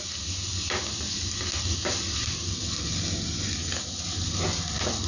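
Chopped onion and capsicum with flour frying in butter and oil in a kadhai, giving a steady sizzle, while a silicone spatula stirs them and knocks against the pan with a few sharp ticks.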